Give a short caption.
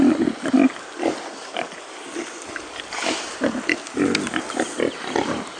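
Several young pigs grunting.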